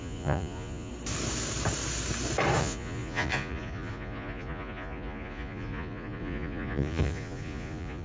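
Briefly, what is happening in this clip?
Clinks and knocks of an earthenware pot and kitchen utensils.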